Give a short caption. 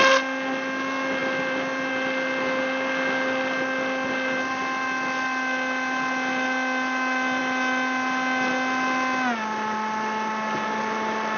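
Electric motor and propeller of a Multiplex EasyStar RC plane, picked up by a camera on board.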